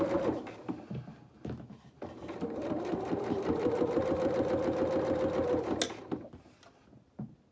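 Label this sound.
sewing machine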